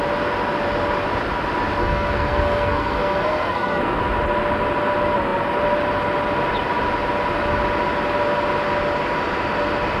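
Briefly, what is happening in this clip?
Electric locomotives at the platforms, a steady rushing hum with a constant two-note whine over it.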